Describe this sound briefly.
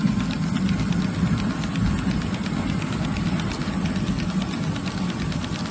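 G-scale Bachmann two-truck Shay model locomotive and its logging cars running along garden railway track, heard from a car riding on the train: a steady low rumble of wheels and gearing with fast, light clicking and a faint steady whine.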